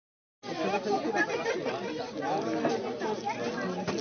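Many children and adults chattering at once, overlapping voices with no one voice standing out. The sound cuts in abruptly about half a second in, after a moment of dead silence.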